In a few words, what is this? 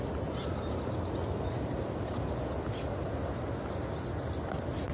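outdoor ambience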